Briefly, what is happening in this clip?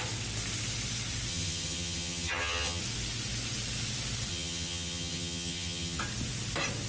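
Butter sizzling on a hot Blackstone flat-top griddle.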